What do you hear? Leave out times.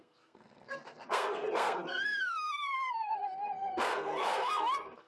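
A small pug-type dog howling: long calls that slide down in pitch, broken by short sharp barks and yips.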